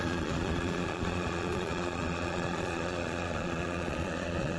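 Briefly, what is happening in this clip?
Kubota M6040SU tractor's diesel engine running steadily under load as its rear rotavator churns through wet mud. The sound grows slowly fainter as the tractor moves away.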